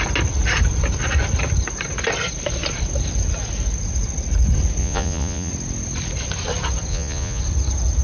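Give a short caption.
Steady high-pitched insect chorus, with a few sharp clinks and rustles as camping cookware is taken out of a bag and set on a metal table.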